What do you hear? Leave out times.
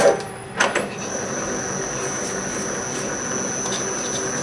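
CNC mill spindle driving a spiral-flute tap into metal during rigid tapping: a steady high motor whine with a rattling cutting noise.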